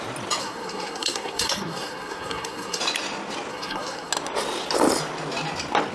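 Eating utensils clinking against a pot and bowls during a meal, with several sharp, brief clinks scattered through a steady low room background.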